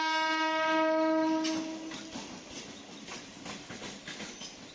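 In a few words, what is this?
train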